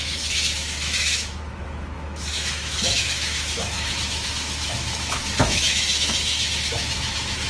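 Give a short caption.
Woodworking machinery running in a lathe shop: a steady low motor hum under loud hiss.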